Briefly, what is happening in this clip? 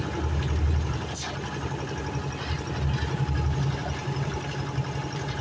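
Engine of a portable concrete mixer with a loading hopper running steadily.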